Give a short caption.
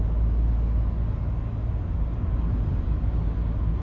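Steady low road and engine rumble heard from inside the cabin of a car travelling at road speed.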